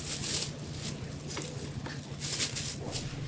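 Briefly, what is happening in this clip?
Thin plastic bags rustling and crinkling in irregular bursts as fried bread sticks are packed into them by hand, over a faint steady low hum.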